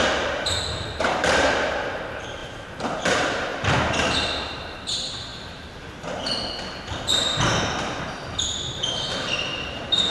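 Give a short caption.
A racketball rally on a squash court.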